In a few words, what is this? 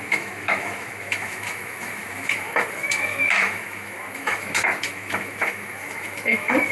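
spatula stirring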